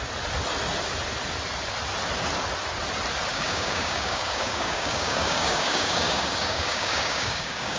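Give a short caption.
Small harbour waves washing against a rocky shore.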